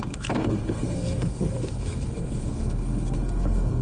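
Car engine and road rumble heard from inside the cabin, growing louder toward the end. A few sharp clicks and a short vocal sound come about half a second in.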